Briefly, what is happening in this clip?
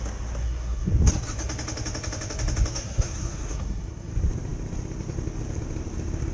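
Small rental scooter's engine running as the scooter pulls away and rides on, its pitch rising and falling with the throttle.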